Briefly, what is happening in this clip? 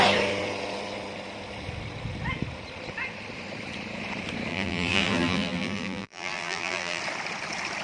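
Water running and trickling in a small irrigation canal, a steady rushing hiss.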